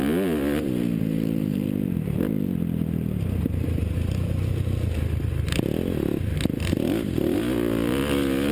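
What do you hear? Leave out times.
Honda CRF250R's single-cylinder four-stroke engine heard up close from the bike, revving up and dropping back again and again as it is ridden hard around a motocross track.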